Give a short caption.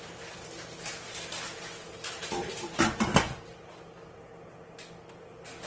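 Kitchen clatter of dishes and utensils being handled.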